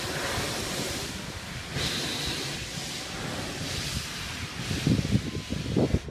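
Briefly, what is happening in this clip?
LNER A3 Pacific steam locomotive Flying Scotsman hissing loudly as steam pours out around its front end.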